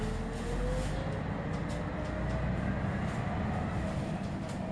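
Scania L113CRL bus's rear-mounted 11-litre six-cylinder engine and driveline running under way, heard from inside the passenger saloon. A whine rises in pitch over about the first second and then holds, with light interior rattles throughout.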